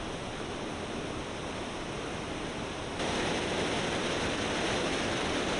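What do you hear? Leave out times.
A low, wide river waterfall rushing steadily, its flow fast.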